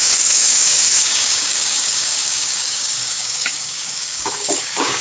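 Wet pressure-cooked sorrel leaves sizzling as they are tipped into hot oil and masala in a kadai. A loud hiss drops about a second in and settles to a steady, quieter sizzle. A few light scrapes and knocks come near the end.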